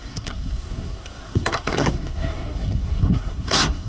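Irregular knocks and scrapes of a hand tool working on the bucket seat's mounting bolts and bracket, a cluster of clicks a little past halfway and a sharper knock near the end, over a low background rumble.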